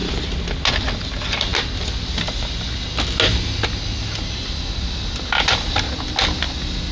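Sharp plastic-and-metal clicks and snaps from a Polaroid Piranha 790 instant camera being handled, about eight at uneven intervals, some in quick pairs, the loudest about three seconds in.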